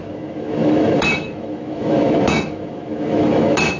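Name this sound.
hammer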